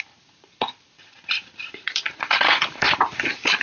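Page of a hardcover picture book being turned: faint, crisp paper rustling and crackling with a few clicks, growing denser over the last two seconds, with a sharp snap about three seconds in.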